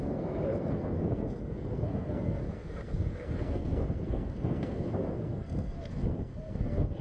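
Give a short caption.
Dirt bike riding a rough trail, with wind buffeting the camera microphone.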